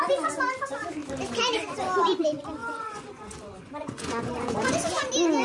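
Several children's voices talking and calling over one another, with no single clear speaker.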